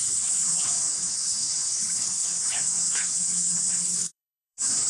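Steady high-pitched drone of forest insects, which cuts out completely for about half a second near the end and then resumes.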